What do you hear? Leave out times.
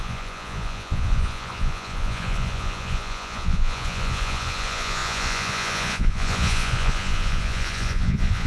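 Rushing whitewater of a river rapid heard from the bow of an inflatable boat, with heavy wind and buffeting rumble on the microphone.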